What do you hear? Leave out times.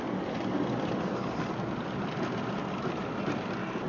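Steady engine and road noise heard from inside a moving car.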